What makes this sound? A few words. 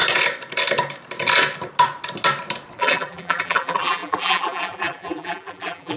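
rasp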